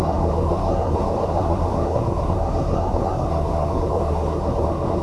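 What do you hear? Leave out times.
Steady drone of a Citabria 7ECA's four-cylinder Lycoming engine and propeller in flight, heard through the cockpit intercom.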